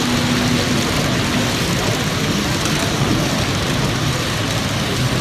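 Steady background noise of a busy exhibition hall: an even wash of distant crowd chatter and hall noise, with no single sound standing out.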